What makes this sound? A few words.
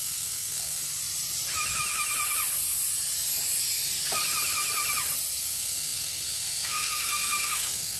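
paint sprayer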